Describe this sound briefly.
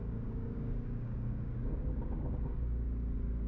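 Ford Shelby GT350's 5.2-litre Voodoo flat-plane-crank V8 running while the car is driven.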